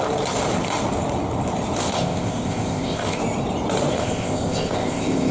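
Steady outdoor background noise with a few sharp clicks and cracks, the strongest about two seconds in.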